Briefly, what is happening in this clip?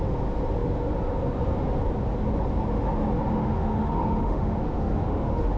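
Steady running rumble of a Manila MRT Line 3 light-rail train heard from inside a moving car: wheels on rails and motor hum, without a break.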